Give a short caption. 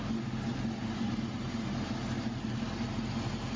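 1969 Chevrolet Camaro SS restomod's LS1 5.7-litre V8 idling steadily, a low, even exhaust note with no revving.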